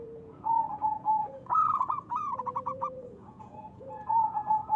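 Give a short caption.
Zebra dove (perkutut) cooing.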